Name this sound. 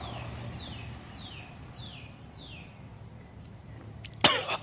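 cough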